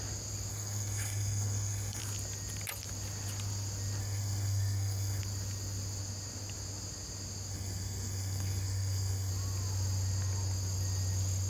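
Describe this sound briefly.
Steady chorus of insects chirring in two high, unbroken tones, over a low steady hum.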